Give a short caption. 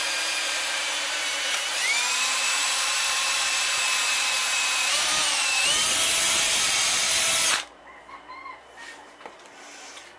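Milwaukee cordless drill boring a 1/8-inch pin hole through a crepe myrtle wood handle clamped in a vise. The motor whine comes in short bursts that start, stop and change pitch as the trigger is worked.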